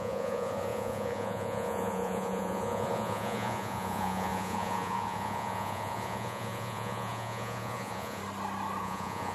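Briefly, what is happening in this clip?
Ford Ranger pickup doing a burnout: the engine is held at high, steady revs near redline while the rear tyres spin on the pavement.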